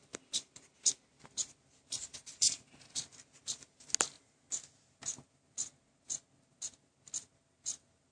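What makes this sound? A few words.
servo motor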